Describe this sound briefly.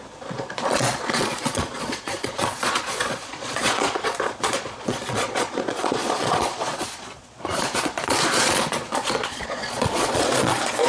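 Shrink wrap being torn and crinkled off a Panini Prizm baseball card mega box and its cardboard flaps pulled open. The rustling is irregular, with a few sharp snaps, in stretches broken by short pauses.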